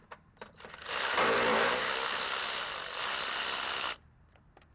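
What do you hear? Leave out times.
Power tool spinning out a fuse-box mounting bolt in two bursts.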